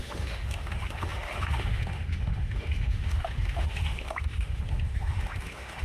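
Small ripples of shallow seawater lapping over pebbles at the water's edge, with faint scattered trickles and splashes. A steady low wind noise on the microphone runs under it.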